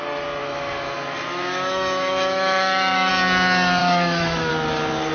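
RC plane's O.S. 1.60 nitro glow engine and propeller running at speed in a dive. The engine note rises and grows louder to a peak about three and a half seconds in, then drops in pitch as the plane passes.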